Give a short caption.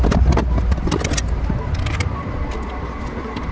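Sheet-metal clatter and scraping from a steel breaker-panel cover being handled and fitted, with pliers and a screwdriver working on it, over a steady low hum.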